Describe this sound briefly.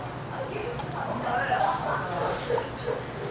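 Restaurant table sound: faint, indistinct voices over a steady low hum.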